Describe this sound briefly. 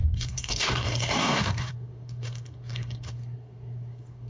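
Plastic film being peeled off sandwich cheese slices and crinkled, in three rustling bursts.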